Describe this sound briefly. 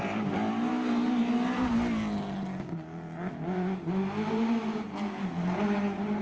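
Rally cars, among them Škoda Fabia R5s, driven hard through corners one after another. The engines rev up and fall back repeatedly through gear changes and braking, with some tyre squeal.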